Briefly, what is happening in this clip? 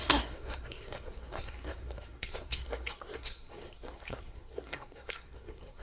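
Close-up eating sounds: a mouthful of cooked leafy greens being bitten and chewed.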